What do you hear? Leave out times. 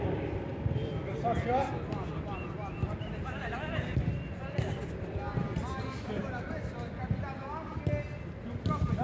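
Players' voices and calls on an outdoor five-a-side football pitch.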